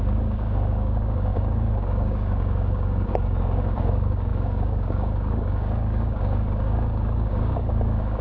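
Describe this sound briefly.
BMW R1200GS Adventure's flat-twin engine running steadily at low speed on a rocky dirt two-track, heard as a constant low rumble from on the bike.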